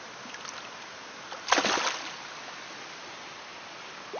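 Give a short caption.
River water running steadily.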